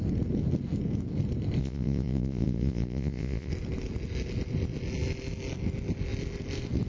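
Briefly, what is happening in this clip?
Heavy wind buffeting on a helmet-mounted camera of a motorcycle rider at road speed, a steady rough rumble that drowns most else.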